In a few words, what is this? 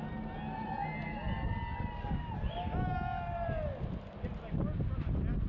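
wind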